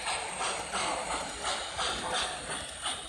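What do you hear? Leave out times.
O-gauge model train rolling past close by.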